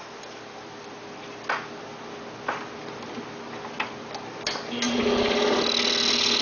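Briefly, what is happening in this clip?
A few clicks and one louder knock as the blade is fitted through the entry hole and clamped in an Excalibur scroll saw's upper arm.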